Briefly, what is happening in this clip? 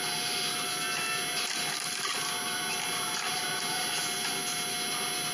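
A steady electrical hum, with scattered clicks and clinks of a spoon against a mixing bowl as chocolate chip cookie dough is scooped and handled.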